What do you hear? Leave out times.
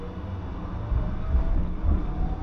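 Hiroshima Electric Railway streetcar pulling away, its electric traction motors whining in a pitch that rises steadily as it gathers speed, over a low rumble of wheels on the rails.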